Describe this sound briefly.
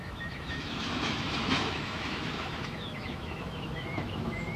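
Clunks and bangs of plastic wheelie bins being handled and loaded in the back of a box truck.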